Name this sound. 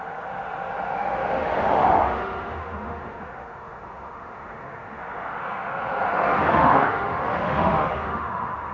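car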